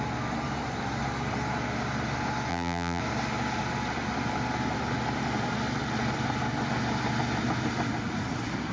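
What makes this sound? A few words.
bulldozer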